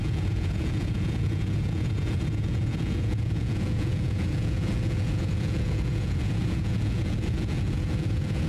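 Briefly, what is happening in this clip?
Cabin noise of a Boeing 777-300ER on final approach: a steady, loud low rumble of airflow and its GE90-115B turbofan engines, with a faint high engine whine held above it.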